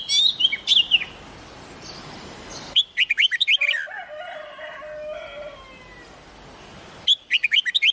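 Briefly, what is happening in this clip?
Recorded songs of a red-whiskered bulbul and an oriental magpie-robin.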